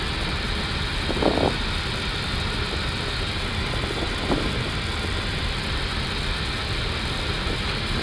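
Steady flight-deck noise of an Airbus A330-200 with its engines at idle while lining up on the runway: a constant, even hum and hiss, with a brief faint voice about one and a half seconds in.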